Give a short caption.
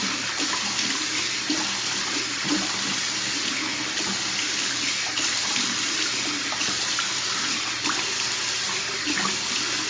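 Bathroom tap running steadily into a sink, with small splashes from rinsing under the stream.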